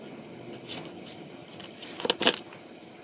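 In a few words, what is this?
wire cutters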